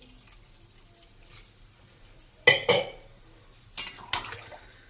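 Steel spatula knocking against a stainless-steel kadai as thin kadhi is stirred: mostly quiet, then two sharp metal clinks a little past halfway and two more about a second later.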